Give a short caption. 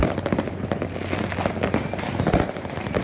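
Many fireworks and firecrackers going off across a city at once: a dense, continuous crackle of bangs and pops.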